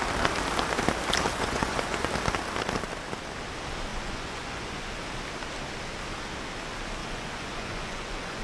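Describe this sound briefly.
Heavy rain falling steadily.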